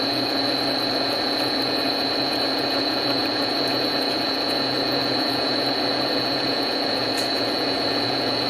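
Emco Turn 120 CNC lathe running a turning cut on a shaft: a steady machine hum with a constant high whine that does not change.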